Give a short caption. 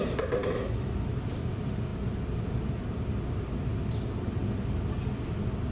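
Pool shot on a home table.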